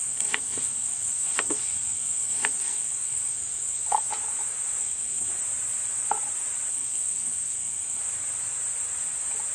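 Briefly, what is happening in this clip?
Steady high-pitched chorus of insects in the forest.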